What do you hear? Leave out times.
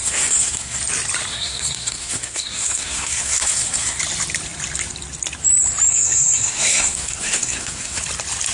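Dogs wading through a shallow rain puddle, water sloshing, splashing and trickling around their legs in irregular bursts. Short high bird chirps come through now and then.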